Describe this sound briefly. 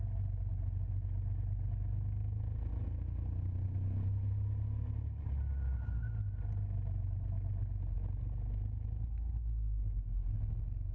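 Go-kart engine running at speed, with a loud steady low rumble and a pitch that rises and falls as the kart accelerates and slows through the corners.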